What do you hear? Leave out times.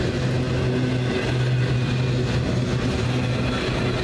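Double-stack intermodal freight cars rolling past close by: a steady, continuous rumble of steel wheels on rail.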